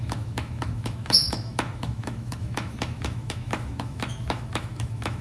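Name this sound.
clicking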